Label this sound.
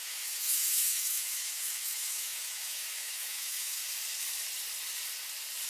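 hiss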